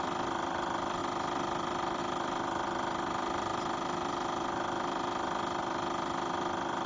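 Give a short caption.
Super 8 film projector running, its motor and film mechanism making a steady hum with no soundtrack playing.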